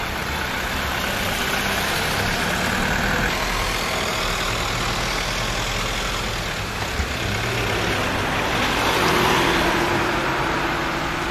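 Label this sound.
car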